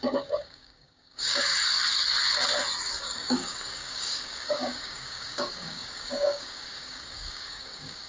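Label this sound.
sizzling bacon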